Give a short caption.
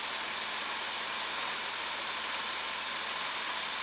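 DoAll vertical milling machine running as an end mill takes a side cut along a drill-rod part, with a steady hiss of coolant spray.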